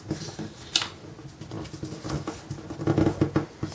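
A sheet of origami paper rustling and crinkling as hands handle and crease it, with fingers scraping over the paper; the loudest stretch comes about three seconds in.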